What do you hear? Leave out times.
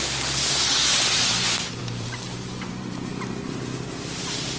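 Water splashing as a hooked mirror carp thrashes at the surface by the landing net.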